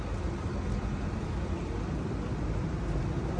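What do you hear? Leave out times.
Steady rumble of vehicle engines and traffic, with a faint hum running through it.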